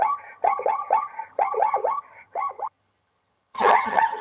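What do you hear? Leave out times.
Plains zebra barking.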